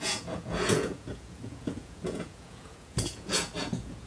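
Small clicks and scraping of parts being handled: a steel ruler and the front takedown pin working against an AR-15 lower receiver while the spring-loaded takedown pin detent is pushed back into its hole. The clicks are scattered, with a couple of sharper ones near the end.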